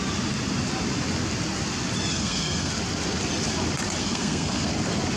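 Steady outdoor background noise, with a single sharp click about three and a half seconds in.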